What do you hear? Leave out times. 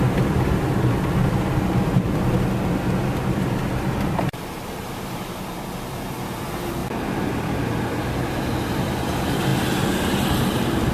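Road noise inside a moving car.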